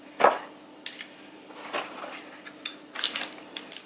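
Small hard plastic robot-vacuum accessories being handled and unpacked: a sharp knock about half a second in, then a few lighter clicks and a brief crinkle of a plastic bag.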